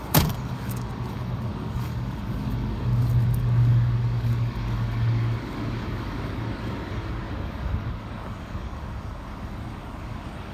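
Scania R520 V8 diesel truck engine idling with a steady low hum, swelling louder for a couple of seconds near the middle. A cab door shuts with one sharp knock about half a second in.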